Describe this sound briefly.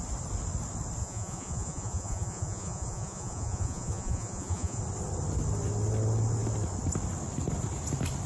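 Muffled hoofbeats of a Thoroughbred horse trotting and cantering on grass turf.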